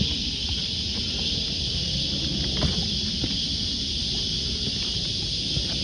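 Steady high-pitched drone of an insect chorus, with a low rumble underneath and a few faint scattered ticks like footsteps on the trail.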